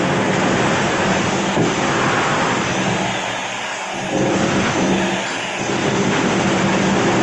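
Handheld electric power tool running loudly and continuously under load while old bathroom wall tiles are being broken out, its motor pitch fading in and out several times.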